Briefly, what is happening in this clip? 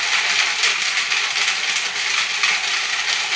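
Food processor running steadily, its blade chopping whole almonds and a garlic clove into small pieces.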